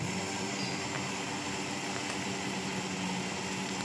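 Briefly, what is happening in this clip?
Electric mixer grinder grinding soaked urad dal into idli batter.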